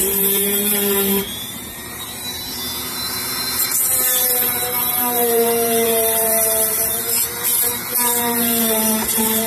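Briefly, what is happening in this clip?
Dremel rotary tool running with its bit carving into foam insulation board. The motor's pitch sags and recovers as the bit bites, with repeated short bursts of scratchy grinding as it digs into the foam.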